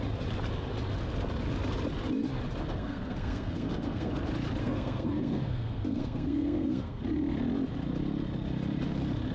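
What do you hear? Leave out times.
Gas Gas EC 250 two-stroke enduro bike's engine being ridden hard over rough dirt, its pitch rising and falling again and again as the throttle is opened and shut, with short drops in loudness between pulls.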